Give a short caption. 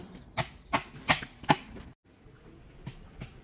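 A series of sharp clicks and knocks.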